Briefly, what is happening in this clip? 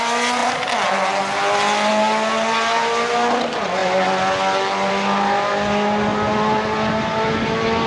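Drag-race cars, a turbocharged Mitsubishi Lancer Evolution X GSR among them.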